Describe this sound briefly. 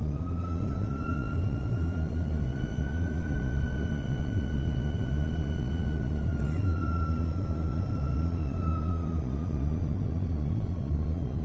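Cabin rumble of an Airbus A330-203 on descent, heard beside its GE CF6-80E1 engine.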